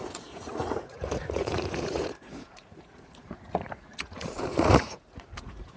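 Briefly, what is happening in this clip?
People eating ramyun noodles.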